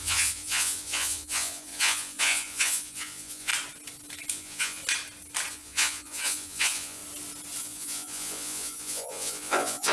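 A hand-twisted pepper mill grinding black peppercorns into a hot pan, a quick run of grinding strokes about two a second that stops around six and a half seconds in. Near the end comes a brief burst of stirring in the pan.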